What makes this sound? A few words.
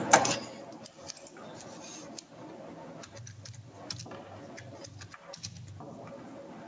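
computer keyboard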